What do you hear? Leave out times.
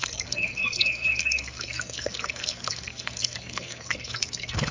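Water trickling and dripping off stones into a shallow pebbled bird pond, with bouts of splashing as a yellow-rumped warbler bathes and flaps its wings in the water.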